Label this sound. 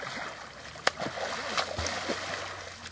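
swimming splash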